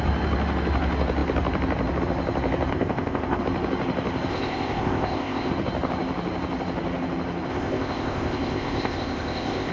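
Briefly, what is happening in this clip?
Firefighting helicopter with a water bucket slung on a long line, its rotor and engine running steadily as it hovers low to dip the bucket into a river.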